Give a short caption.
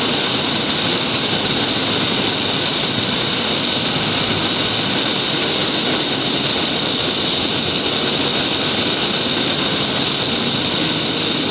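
Hyosung GT650R's V-twin engine running at road speed under a steady rush of wind on the helmet-mounted camera's microphone.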